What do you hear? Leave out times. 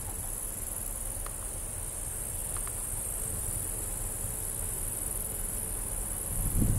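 Steady high-pitched chirring of crickets in a summer meadow, over the low rumble of a distant diesel locomotive approaching with a freight train.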